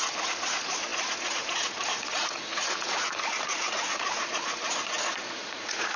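Simple Green cleaner being applied by hand to a mud-stained boat hull: a quick run of short, irregular hissing strokes, with a single knock near the end.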